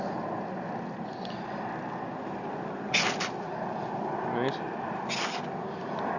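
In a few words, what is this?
ferro rod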